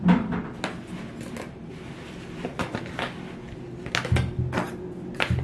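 Fabric curtain rustling and being handled, with irregular sharp taps and clicks as tissue rolls are fitted into the curtain at its grommet holes.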